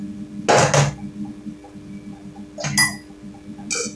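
Metal knocks and clinks of kitchen tongs against an aluminium cooking pot on a gas stove: two sharp knocks close together about a second in, another near three seconds, and a fainter one near the end.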